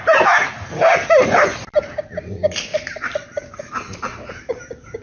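Dogs barking, a few loud barks in the first two seconds. Then fainter, quick, evenly repeated puppy noises as a small dog and a puppy tug a toy between them.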